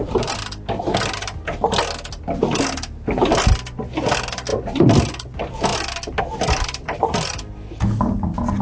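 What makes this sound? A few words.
ratchet wrench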